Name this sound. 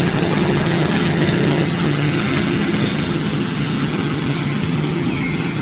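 traffic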